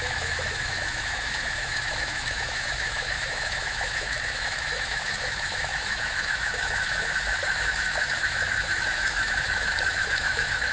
桃米紙教堂, 南投縣埔里鎮桃米里, Taiwan - Frogs and Flow sound
Frogs chirping, Flow sound, Traffic Sound